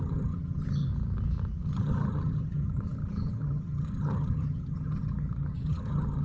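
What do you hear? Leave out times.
Nursing mother cat purring steadily.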